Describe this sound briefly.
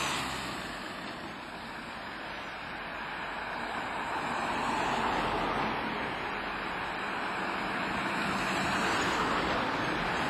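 Street traffic.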